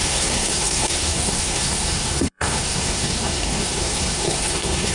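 Diced zucchini sautéing in oil in a frying pan, sizzling steadily. The sound cuts out for an instant about halfway through.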